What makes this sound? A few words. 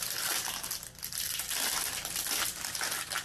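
packaging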